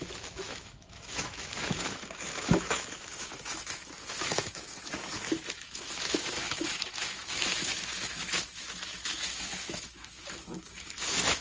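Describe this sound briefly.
Plastic packaging crinkling and rustling as it is handled and pulled apart to unwrap a baby wipe warmer, in an irregular stream of crinkles with sharper snaps now and then.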